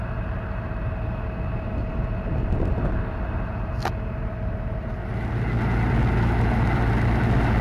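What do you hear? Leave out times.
Claas Lexion combine harvester running while it cuts and threshes rye: a steady, dense machine noise of engine and threshing works with a low hum.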